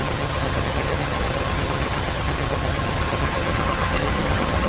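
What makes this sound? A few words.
insects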